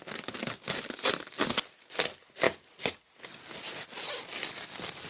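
Plastic stretch wrap and packing bags crinkling and rustling as they are pulled off by hand, in irregular crackles.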